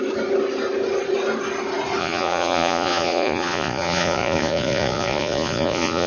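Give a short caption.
Big-article plastic scrap grinder running and grinding plastic scrap: a steady machine hum under a rough, uneven crunching noise.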